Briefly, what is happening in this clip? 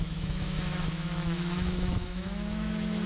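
Quadcopter's electric motors and propellers as picked up by the GoPro riding on it: a loud, steady hum with a whine over it.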